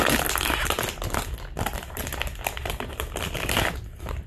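Baseball card pack wrapper crinkling as it is handled: a run of irregular crackles that thins out near the end.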